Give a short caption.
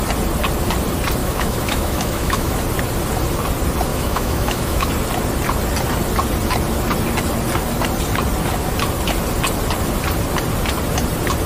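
Horse-drawn carriage ride ambience: a steady run of light ticking and tapping clicks.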